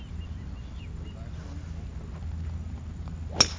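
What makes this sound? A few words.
golf club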